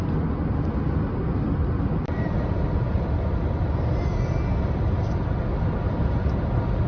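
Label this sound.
car interior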